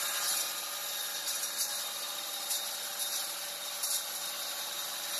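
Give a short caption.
Electric sawmill running and sawing through timber: a steady, even machine noise with no pauses.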